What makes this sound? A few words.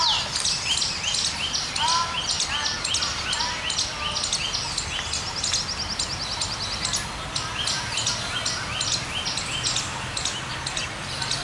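birds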